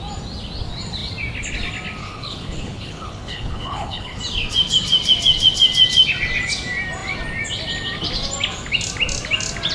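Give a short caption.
Several songbirds singing and chirping in short, overlapping phrases, with high trills.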